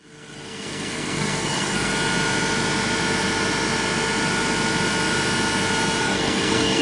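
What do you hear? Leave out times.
Pre-WWII Brown Boveri welder-generator running: the three-phase induction motor and the DC dynamo on its shaft make a steady hum and whine.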